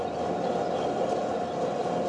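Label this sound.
coffee roaster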